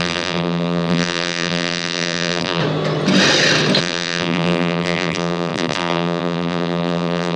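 Industrial sewing machine stitching a seam in three short runs, stopping about four and a half seconds in, over a steady low hum. A single sharp click about six seconds in.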